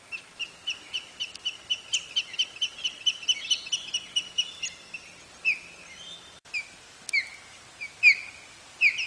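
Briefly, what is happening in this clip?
Ospreys calling.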